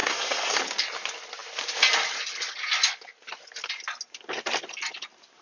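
Charcoal pouring from a paper bag into a steel smoker: a dense rattling clatter for about three seconds, thinning to scattered clicks as the last pieces fall and settle.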